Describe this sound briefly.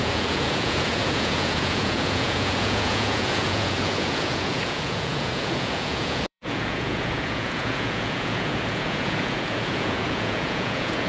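Floodwater rushing and splashing as vehicles drive through a deeply flooded street: a loud, steady wash of water noise.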